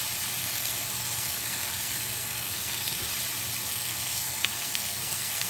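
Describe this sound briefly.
Bacon sizzling steadily in a screaming-hot cast-iron skillet, with a few faint ticks as tongs turn the strips.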